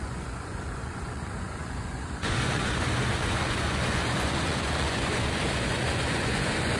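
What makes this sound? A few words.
car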